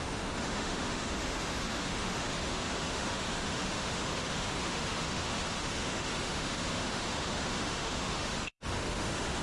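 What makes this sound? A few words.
waterfall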